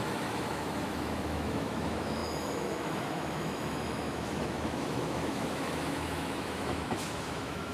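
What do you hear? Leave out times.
KiHa 66/67 series diesel railcars running slowly through the station: a steady diesel drone and rumble of wheels on rail.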